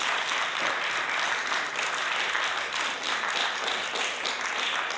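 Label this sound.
applause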